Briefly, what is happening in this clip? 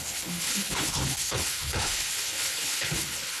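Food sizzling in a pan while being stirred, a utensil knocking and scraping against the pan many times.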